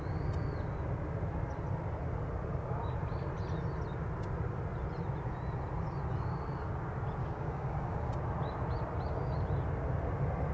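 Distant jet engines of a Boeing 737-800 (CFM56 turbofans) running as a steady low rumble while the airliner slows and taxis off the runway after landing, growing a little louder about nine seconds in.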